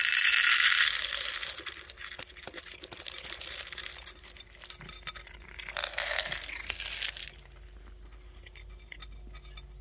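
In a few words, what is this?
cat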